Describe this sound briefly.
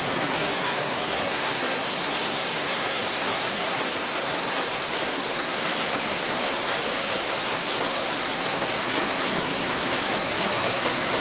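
Ocean surf breaking and washing over rocks, a steady loud rush of churning water that swells and eases slowly.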